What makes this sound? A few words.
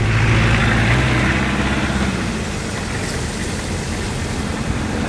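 car engine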